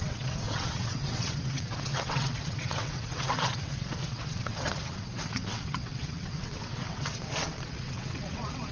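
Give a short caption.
Indistinct voices of people talking in the background, over a steady low hum with scattered short clicks.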